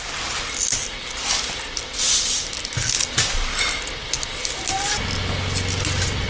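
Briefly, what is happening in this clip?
Fresh flowering chive stalks snapped by hand into short pieces: a handful of sharp, crisp snaps with the rustle of the bunch in between.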